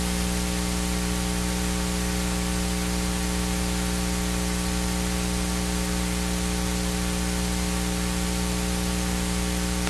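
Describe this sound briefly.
Steady electrical mains hum, a low buzz made of many even overtones, with a layer of static hiss over it, holding at one level throughout.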